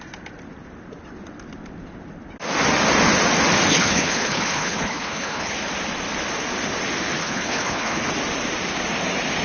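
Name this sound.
sea surf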